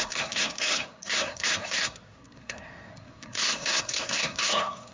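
Cordless impact wrench hammering in a run of short bursts, driving bolts into the threaded holes of a rust-seized brake rotor to force it off the hub. It stops for about a second and a half in the middle, then gives three more bursts. The bursts are kept short so the bolt threads don't strip.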